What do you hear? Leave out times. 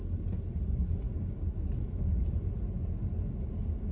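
Steady low rumble of a car's engine and tyres heard from inside the cabin while driving at low speed along a residential street.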